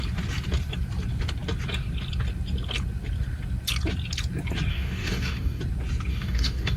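A person chewing food close to the microphone, faint, with irregular small mouth clicks over a low steady hum.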